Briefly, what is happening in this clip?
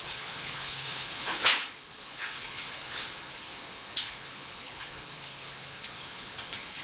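Scattered clicks and knocks of wires, cable leads and small tools being handled on a workbench.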